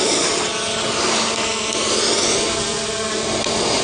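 RUKO F11GIM2 quadcopter drone hovering high overhead: a faint, steady propeller buzz with a slowly wavering high whine. One sharp click comes about three and a half seconds in.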